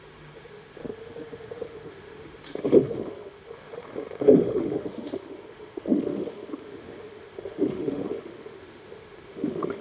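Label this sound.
underwater water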